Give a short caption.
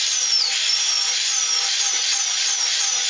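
Corded drill spinning a coarse wire brush wheel against the live edge of a wooden board, scraping off bark and tearing away the soft grain.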